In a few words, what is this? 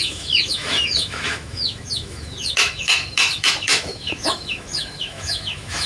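angle grinder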